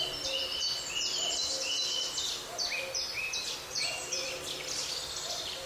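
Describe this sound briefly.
Dense chorus of songbirds chirping and trilling.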